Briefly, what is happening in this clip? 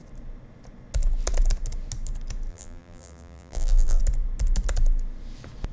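Typing on a computer keyboard: quick runs of keystrokes in several bursts with short pauses between.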